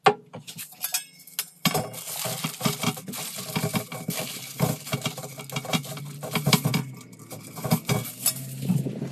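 Aluminium foil crinkling and crackling as it is folded and pressed around a metal grill heat-deflector plate: a few crackles at first, then a dense run of rustles and small sharp ticks from about one and a half seconds in.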